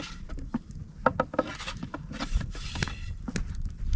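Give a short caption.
A long, thin wooden rolling pin rolls flatbread dough on a floured round wooden board, with many irregular clicks and knocks of the pin against the board.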